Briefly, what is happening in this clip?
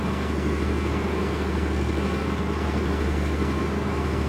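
Nippon Sharyo diesel generator set running steadily at constant speed, a loud even engine hum.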